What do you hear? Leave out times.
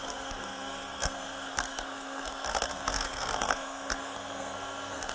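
Electric hand mixer running steadily, its beaters whipping cream in a stainless steel saucepan, with repeated bursts of rattling as the beaters knock against the side of the pan.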